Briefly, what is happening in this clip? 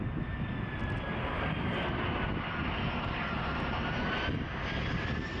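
Four-engine Airbus A340 jet airliner passing low overhead on final approach with its landing gear down: a steady jet engine roar carrying a whine.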